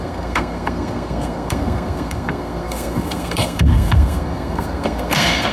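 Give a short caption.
Cordless drill run in two short bursts.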